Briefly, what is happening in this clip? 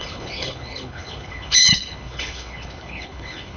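Indian ringneck parakeets chattering in short high chirps.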